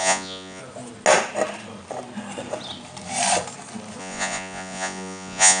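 Metal cookware being handled while a tapioca is turned in the pan. There is one sharp clank about half a second in, then faint scattered clicks and brief scraping rubs.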